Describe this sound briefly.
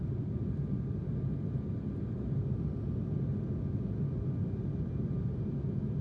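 Steady, loud rumble of an Embraer 175 at takeoff power, heard from inside the cabin beside the wing, with a faint steady whine from the GE CF34 turbofans over it. It carries on unbroken through the takeoff roll and climb-out.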